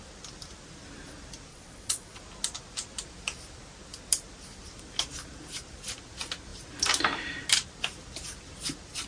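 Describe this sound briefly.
Mostly quiet, with faint scattered clicks and light taps of small metal screws, a hex driver and plastic RC kit parts handled on a workbench as the screws are threadlocked.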